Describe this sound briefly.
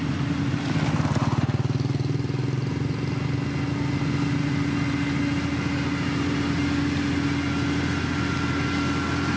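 SANY motor grader's diesel engine running steadily as the machine pushes and spreads gravel, with small motorbikes passing. The engine's pitch shifts a few times.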